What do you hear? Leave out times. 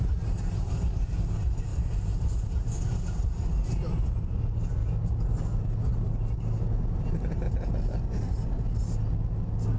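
Steady engine and road rumble inside a car's cabin at motorway speed.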